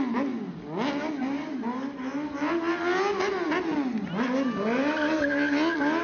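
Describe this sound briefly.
Sportbike engine revving hard, its pitch rising and falling again and again, while the spinning rear tyre screeches on asphalt during a burnout.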